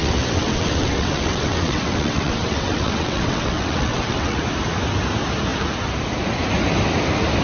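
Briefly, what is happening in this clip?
Blodgett Canyon waterfall.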